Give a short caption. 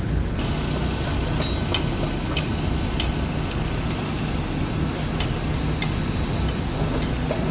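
Outdoor construction-site background.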